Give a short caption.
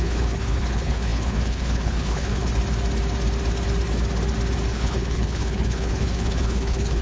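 Robinson R22 helicopter's piston engine and rotor heard from inside the cockpit: a loud, steady, deep drone with a constant hum over it.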